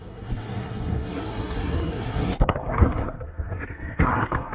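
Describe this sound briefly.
Rushing whitewater and wind on a microphone riding just above the water on a surfboard.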